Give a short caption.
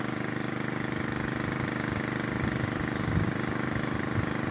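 A small engine running at a steady speed.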